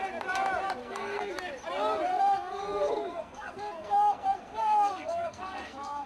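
Several people shouting and calling out over one another during a lacrosse game, with no single clear speaker. A few sharp clicks come about half a second to a second in.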